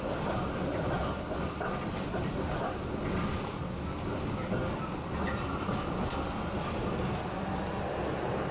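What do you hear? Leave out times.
Tram running along its track: a steady rumble of wheels and running gear on the rails.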